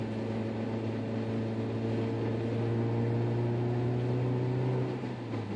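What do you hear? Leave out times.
Car engine and wet-road tyre noise heard from inside the cabin while driving.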